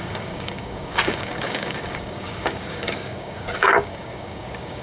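Light handling taps on a wooden cutting board, then one short loud knock about four seconds in as the kitchen knife is set down on the board.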